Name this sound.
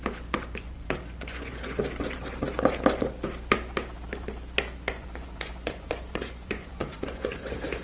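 spoon stirring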